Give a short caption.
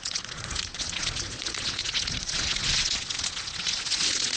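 Bubble wrap being crinkled and rubbed close to the microphone.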